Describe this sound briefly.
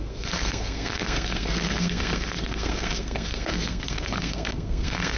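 Hands squeezing and crumbling crushed gym chalk, fine powder mixed with small lumps: a steady dusty, crunchy rustle full of small crackling snaps.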